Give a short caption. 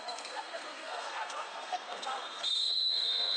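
Floorball match sounds in a gym: players' voices calling out, sneaker squeaks and sharp clacks of sticks on the plastic ball.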